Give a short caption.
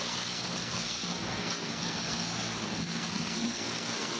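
Small motorboat's engine running steadily with a low hum, over a constant rush of water along the hull.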